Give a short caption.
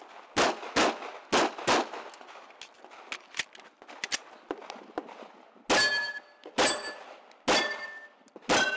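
Semi-automatic pistol fired in quick pairs of shots, group after group with short pauses between, during a USPSA stage run.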